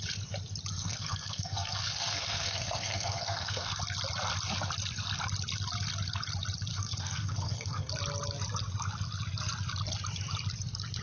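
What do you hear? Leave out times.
Water splashing and trickling as a woven bamboo scoop trap is pushed through shallow pond water and lifted, water draining through its mesh.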